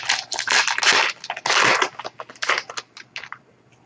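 A 2011-12 Upper Deck SPx hockey card pack wrapper being torn open and crinkled by hand: a run of irregular crackles that thins out and stops about three and a half seconds in.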